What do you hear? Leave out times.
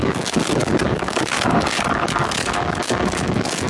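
Kawasaki ZX-6R's inline-four engine running at road speed, its pitch slowly dropping as the bike eases off.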